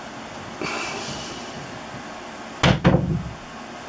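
Handling sounds as a flint point is picked up off a fleece cloth: a soft rustle about a second in, then two sharp clicks close together near three seconds in, followed by a dull thud.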